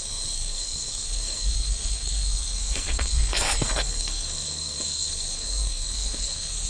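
Steady high insect chorus, crickets, throughout. About two and a half to three and a half seconds in, a few quick scuffing footsteps on a concrete tee pad and a sharp swish as a disc golfer steps through and throws a forehand drive.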